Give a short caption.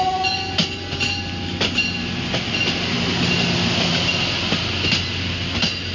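MBTA commuter rail train approaching and passing close by. A high ringing repeats at even spacing as it nears.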